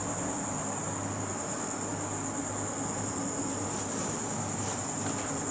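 Insects trilling steadily in one continuous high-pitched tone, over a faint low hum. A few soft rustles come about four seconds in.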